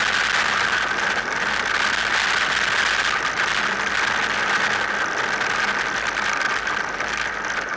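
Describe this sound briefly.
Steady rolling noise and rattle of a mountain bike speeding down a dirt and gravel forest track, heard from a camera mounted on the bike.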